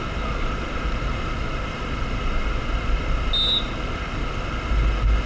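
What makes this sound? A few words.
wind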